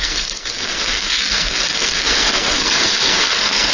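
Tissue paper crinkling and rustling as hands unfold and pull it open, with a louder crinkle about one and a half seconds in.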